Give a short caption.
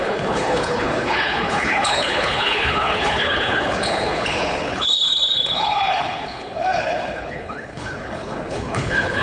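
Crowd and players talking and calling out, echoing in a large gym, with a basketball bouncing on the hardwood floor.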